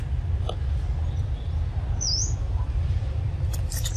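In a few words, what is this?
bird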